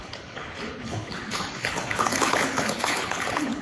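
Scattered hand clapping from a small congregation, swelling over a couple of seconds and dying away near the end.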